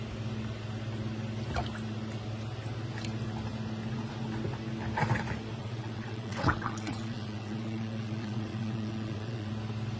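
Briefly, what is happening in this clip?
Water sloshing and splashing as a baby monkey moves about in a plastic basin of bathwater.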